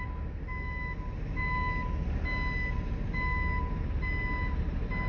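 Backup alarm of a reversing dump truck delivering road base: a steady string of single beeps about once a second, over the low rumble of the truck's diesel engine.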